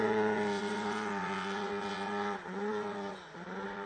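Polaris snowmobile engine running at steady high revs while the sled rides away. Its pitch dips briefly twice past the middle, and the sound fades with distance.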